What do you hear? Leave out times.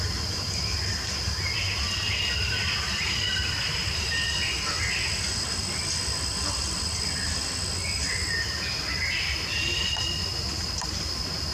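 Forest ambience.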